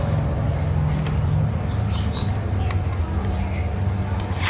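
A single sharp metallic click about four and a half seconds in from the action of a 6 mm smoothbore bolt-action rifle being handled. Faint bird chirps and a low steady hum sit underneath.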